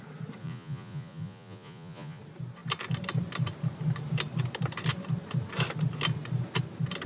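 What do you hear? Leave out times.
Hand ratchet clicking in short bursts as a bolt is worked loose, with tools clinking.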